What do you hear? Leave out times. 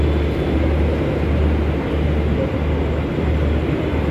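Garib Rath express passenger coaches rolling slowly past on the track, a steady rumble with a low hum that swells and fades over and over.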